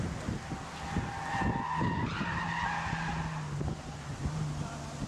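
Ford Falcon sedan's engine pulling steadily as it corners on a track, with its tyres squealing for about two seconds starting a little over half a second in.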